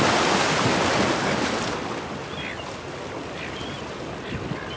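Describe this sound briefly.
Ocean waves breaking and washing over a rock shelf.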